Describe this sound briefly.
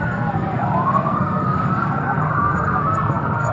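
Several emergency-vehicle sirens wailing at once and out of step, each sweep rising quickly and falling more slowly, over a low traffic rumble.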